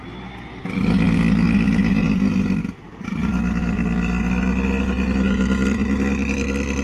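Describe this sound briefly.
Engine of a flatbed truck loaded with pine logs running steadily under load.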